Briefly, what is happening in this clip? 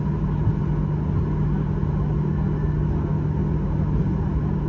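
Airliner cabin noise while taxiing: the engines running steadily at taxi power, heard from inside the cabin as a constant low rumble with a steady hum.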